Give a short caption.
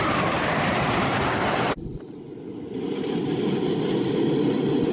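Wooden roller coaster train running along its wooden track, a loud continuous rattling rumble.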